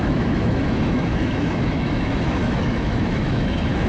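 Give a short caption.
Freight train of covered hopper cars rolling past at steady speed: a continuous rumble with the wheels clattering over the rails.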